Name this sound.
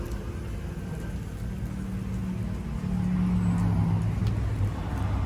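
gas burner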